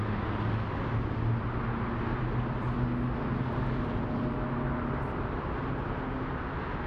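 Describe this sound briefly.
Steady airport jet noise: an even roar of jet engines with low engine hums slowly drifting in pitch. It holds at one level and does not build.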